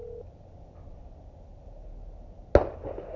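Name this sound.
phone ringback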